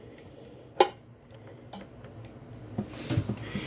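Black plastic coupling nut of a Sioux Chief 660-TK water hammer arrestor being hand-threaded onto a toilet fill valve's plastic threaded shank: a sharp click about a second in, a fainter click shortly after, then faint scraping and small ticks near the end.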